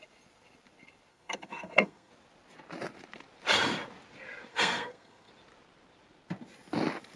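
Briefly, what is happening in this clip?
A handful of short rustling, brushing noises from a person shifting and reaching, clothing and gear being handled.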